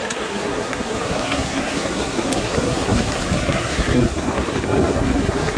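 Wind buffeting a phone's microphone while riding a fat-tire e-bike along a paved path, a gusty low rumble that grows louder partway through.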